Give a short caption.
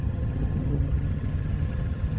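Volvo ECR88 midi excavator's diesel engine idling, with a few light knocks.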